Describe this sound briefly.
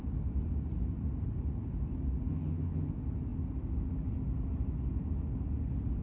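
Steady low rumble inside an airliner's passenger cabin in flight: jet engine and airflow noise coming through the fuselage, with a faint hum that comes and goes.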